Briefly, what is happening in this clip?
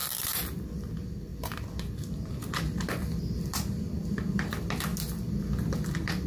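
Plastic jewelry pouch being torn open and handled: crinkling and small crackles throughout.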